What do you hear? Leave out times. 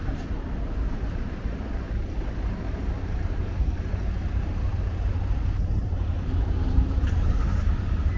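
Street traffic.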